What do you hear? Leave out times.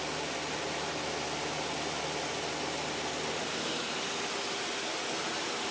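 Steady, loud cabin noise of a 1960s four-seat light airplane in flight: the engine and propeller drone under a constant rush of air.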